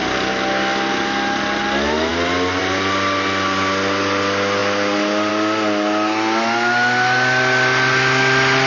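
The small engine of an Ochiai V8 World 1210 tea harvester running. It revs up about two seconds in, its pitch rising, then holds a steady speed, with a slight further rise near the end.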